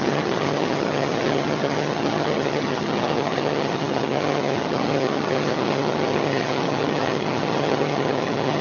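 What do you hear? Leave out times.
Freight train hauled by a JR Freight EF210 electric locomotive crossing a steel girder bridge.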